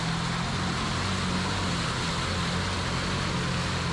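Can-Am X mr ATV's V-twin engine running hard with its pitch wavering slightly, as the bogged-down quad spins its mud tires in deep mud and churns it up.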